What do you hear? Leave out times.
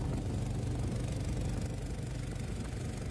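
Small fishing boat's engine running at a steady speed while the boat is under way, a constant low hum.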